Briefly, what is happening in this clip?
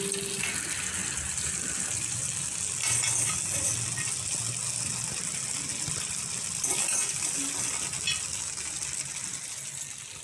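Bread manchurian gravy sizzling softly in a pan as chopped coriander leaves are scattered over it.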